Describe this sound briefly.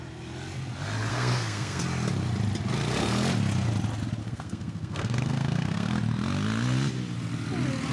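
Small ATV engine being ridden, revving up and easing off over and over.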